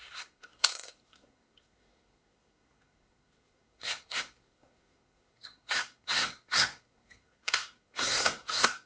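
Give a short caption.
Cordless drill run in a series of short bursts, drilling pilot holes in a metal hard drive rack out to a larger size.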